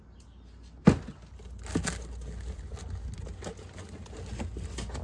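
A sharp knock about a second in, then clicks, rattles and rustling as a refrigerator is opened and the containers on its shelves are moved, over a steady low hum.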